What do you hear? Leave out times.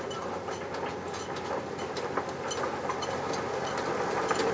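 Miniature narrow-gauge locomotive and its passenger carriages running towards the listener and passing close by, with wheels clicking on the track over a steady running rumble. The sound grows steadily louder as the train nears.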